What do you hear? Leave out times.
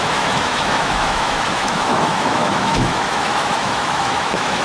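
Seasoning rub shaken from a shaker bottle and pattering onto a raw beef chuck roast and cutting board, a steady fine hiss.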